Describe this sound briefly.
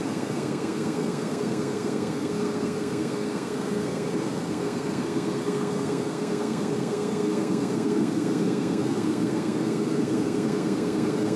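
Boeing 757-200 cabin noise beside the wing: the Pratt & Whitney PW2037 turbofans' steady low roar with a held hum on top, running at approach thrust during the descent to landing.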